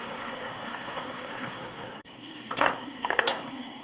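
Pork leg sizzling and bubbling in a little water in an aluminium pot. About halfway through the sound breaks off, and then a metal lid clanks against the pot a few times, the loudest sounds.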